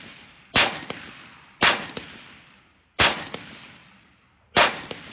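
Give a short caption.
AR-15-pattern rifle firing semi-automatic.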